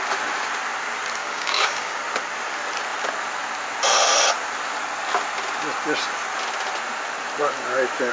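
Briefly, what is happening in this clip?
Steady high-pitched buzz of insects.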